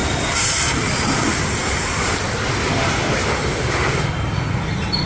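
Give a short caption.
Volts-brand 4.5 HP, 200 bar single-phase high-pressure washer running under load, its motor and pump humming steadily under the hiss of the spray jet on a scooter.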